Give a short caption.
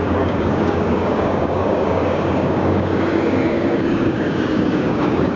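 A column of heavy military vehicles driving past on a city street, with diesel engines running.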